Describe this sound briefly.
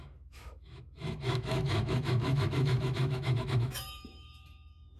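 Fine-toothed hand saw cutting a lip slot into a figured-maple lure body, its blade guided along a wooden jig.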